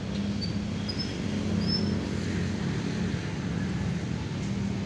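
Steady hum of motor traffic on the road beside the park, a vehicle engine swelling a little about two seconds in. A few short high chirps sound in the first two seconds.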